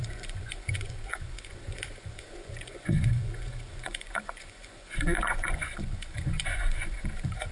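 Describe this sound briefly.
Underwater sound picked up by a camera mounted on a speargun.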